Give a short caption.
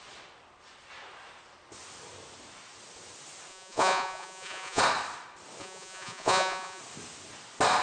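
Paint spray equipment spraying primer.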